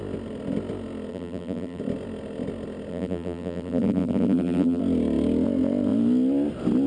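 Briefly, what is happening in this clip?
KTM 300 EXC two-stroke single-cylinder enduro engine revving up and down as the bike is ridden over rough ground, with clattering knocks from the bike over rocks.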